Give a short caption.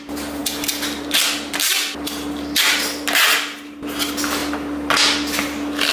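Small magnetic balls clicking and clacking as rows of them are snapped together and slid into place on a tabletop.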